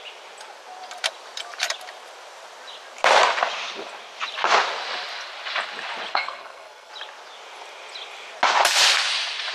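Two shots from a 6.5 Creedmoor precision rifle, about five and a half seconds apart, each followed by a trailing echo. Fainter cracks and clicks come in between.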